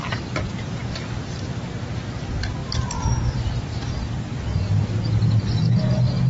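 Light clicks and handling of a drone's battery being unplugged and plugged back in, with faint high chirps; a low hum grows louder over the last few seconds.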